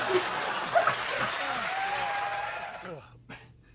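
A studio audience laughing and applauding, dying away about three seconds in.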